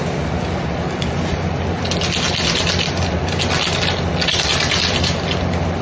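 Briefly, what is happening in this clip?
Instant yakisoba noodles and sauce sizzling and crackling in a frying pan on the heat, coming in uneven spurts over a steady low hum.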